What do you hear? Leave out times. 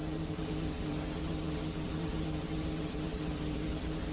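Steady low electrical mains hum with higher overtones and a faint hiss, unchanging throughout.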